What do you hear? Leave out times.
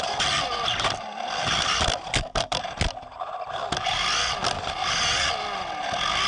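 Onboard sound of a 1/10 2WD electric off-road buggy racing: its brushless motor and geartrain whine, rising and falling with the throttle. Sharp knocks from the chassis hitting jumps and bumps come throughout.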